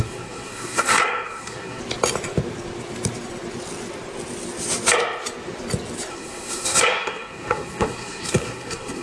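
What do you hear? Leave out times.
Cleaver slicing raw taro into sticks on a wooden butcher block.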